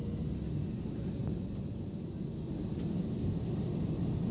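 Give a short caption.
MTR K-Train (Hyundai Rotem EMU) running at speed through a tunnel, heard inside the carriage as a steady low rumble of wheels on rail and traction running gear.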